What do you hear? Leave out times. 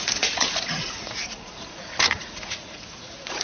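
Water splashing and sloshing at a pond's edge as the fisherman handles things at the waterline.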